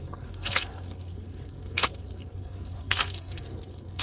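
Three short wet scrapes as a hand pushes soaked soybean chaff and muck across the metal floor of a combine's bean head, over a steady low hum.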